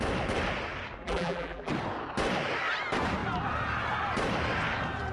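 A run of gunshots, about seven sharp reports at irregular spacing over five seconds, with voices crying out between them.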